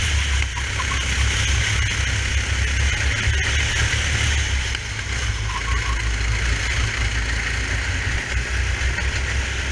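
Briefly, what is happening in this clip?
Racing kart's engine running continuously at speed, heard from a camera mounted on the kart, along with steady wind and tyre noise.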